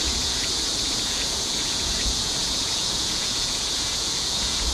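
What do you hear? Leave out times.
Steady, high-pitched chorus of insects going on without a break.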